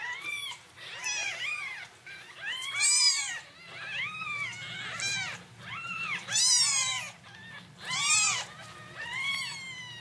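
A litter of week-old newborn kittens mewing over and over, several high cries overlapping, each rising and falling in pitch. They are hungry kittens waiting to be bottle-fed, their mother having no milk.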